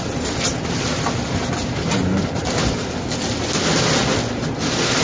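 Polystyrene foam packing pieces being handled and fitted into a foam shipping box, foam rubbing on foam with a few light knocks. A plastic bag crinkles briefly about three and a half seconds in.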